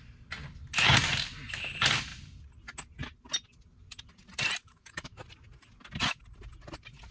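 Cordless impact wrench spinning loose wheel nuts off the front wheel of a 1988 Ford F700 truck in two short bursts about a second apart, followed by scattered metallic clinks as the loose nuts and wheel wedges are handled.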